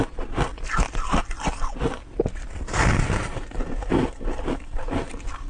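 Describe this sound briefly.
Pink foam ice bitten and chewed close to a clip-on microphone: a continuous run of rapid, crisp crunches.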